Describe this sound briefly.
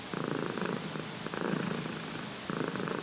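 Tabby-and-white domestic cat purring softly and steadily.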